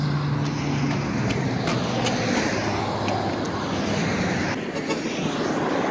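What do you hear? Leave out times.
Highway traffic going past: a steady rush of tyre and engine noise.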